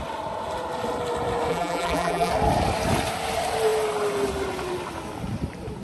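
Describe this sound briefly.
Two Ford F-150 Lightning electric pickups roll slowly past one after the other on wet pavement. Each one swells up and fades away, with tyre hiss and a steady hum from the pickup's low-speed pedestrian warning sound.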